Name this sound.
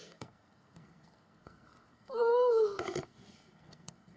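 toy figures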